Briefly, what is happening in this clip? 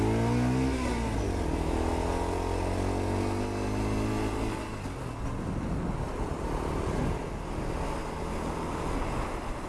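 Lexmoto LXR 125's single-cylinder 125cc engine heard on board while riding.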